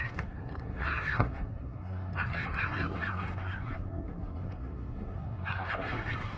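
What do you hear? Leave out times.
A party fishing boat's engine running steadily, a constant low drone, with a few separate higher-pitched calls sounding over it at intervals.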